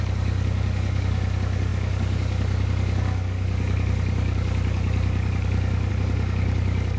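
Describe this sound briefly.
Compact farm tractor's engine running at a steady speed, heard from the operator's seat.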